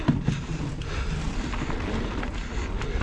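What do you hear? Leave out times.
Mountain bike riding fast down a dirt and gravel trail: continuous wind rush on the camera microphone and tyre noise, with frequent knocks and rattles from the bike over bumps and a few heavier thumps.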